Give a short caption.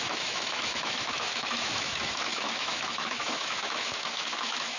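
Heavy rain mixed with small hailstones pelting a terracotta tiled roof: a dense, steady hiss of countless tiny impacts.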